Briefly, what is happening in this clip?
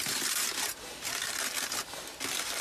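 Aluminium foil crinkling and crackling in irregular bursts as hands unwrap it from baked potatoes.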